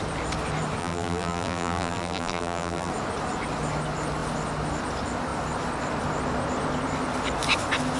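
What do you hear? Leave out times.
Six-week-old Alaskan Malamute puppies playing and making small puppy sounds, over a steady low hum.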